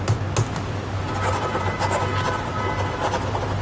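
A stylus writing on a tablet surface: sparse faint clicks and taps of the nib as a line of handwriting is written, over a low steady hum.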